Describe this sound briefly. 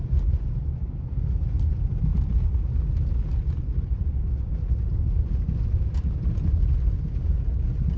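Steady low rumble of a car driving on a gravel road, heard from inside the cabin.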